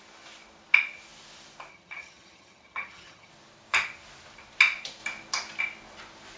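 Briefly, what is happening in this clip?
Wooden rolling pin rolling out stiff cookie dough on a floured counter, giving sharp clicks with a short ring at irregular moments.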